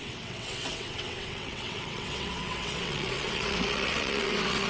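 Street traffic noise with a motor vehicle's engine growing louder about four seconds in, as it passes close by.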